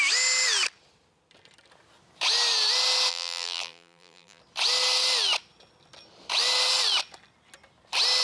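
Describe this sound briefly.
Cordless drill boring pilot holes into a glulam timber beam through the holes of a steel concealed beam hanger: about nine short runs, each spinning up, holding steady and winding down. Quieter handling noise fills the gaps between holes.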